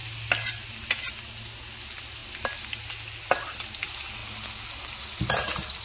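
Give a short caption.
Minced chicken sizzling in a hot metal wok as it is stir-fried with a metal spatula: a steady frying hiss.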